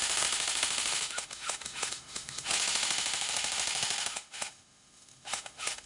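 Airsoft rifles firing on full auto: a rapid burst of shots lasting about a second and a half, a few single shots, then a second burst of similar length about two and a half seconds in. Scattered single shots follow near the end.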